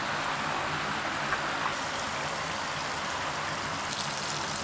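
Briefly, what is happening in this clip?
Shallow river water running steadily over pebbles.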